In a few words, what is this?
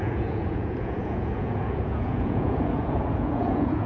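ambient noise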